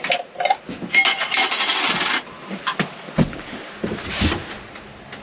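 Kitchen clatter: metal utensils clicking, clinking and scraping against crockery, with a dense run of metallic rattling from about one to two and a half seconds in. After that, quieter handling noise with a soft swell near the end.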